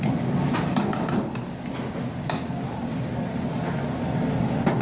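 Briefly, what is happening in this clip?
Paneer chilli frying in a wok over a gas burner: a steady sizzle, with a metal ladle knocking against the wok now and then.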